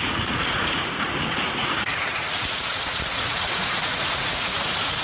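Hailstones falling on the ground and road: a dense steady hiss full of small ticks. About two seconds in it changes abruptly to a smoother, brighter hiss of hail coming down.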